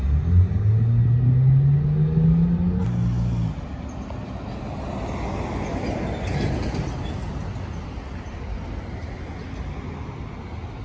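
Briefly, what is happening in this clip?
City buses' engines running and passing on the road.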